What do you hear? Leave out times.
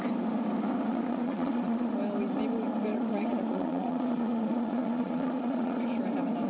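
Krups Espresseria superautomatic espresso machine steaming milk through its automatic frothing wand: the pump runs with a loud, steady drone, which she likens to a drum beat, under the steam frothing the milk in a stainless pitcher.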